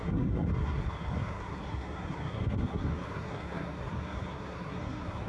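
Diesel engine of a charter coach bus idling steadily, with louder low rumbles about half a second and again about two and a half seconds in.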